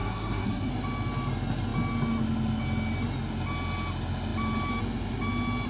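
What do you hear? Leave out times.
Case backhoe loader's diesel engine running, its note shifting up and down as the machine works, with its backup alarm beeping in steady, evenly spaced pulses.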